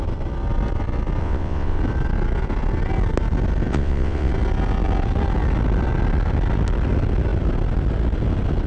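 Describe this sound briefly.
Sport motorcycle riding along at road speed, its engine note drifting up and down as the throttle is rolled on and off, under heavy wind rumble on the microphone.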